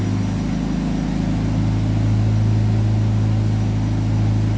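Large forklift's engine running at a steady idle, a loud, even low hum.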